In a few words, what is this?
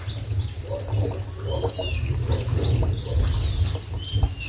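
rooster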